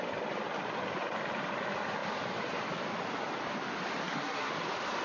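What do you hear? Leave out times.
Steady rushing noise of city street traffic passing below.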